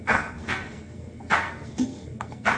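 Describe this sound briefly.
Silicone spatula stirring thick atole in a stainless-steel saucepan.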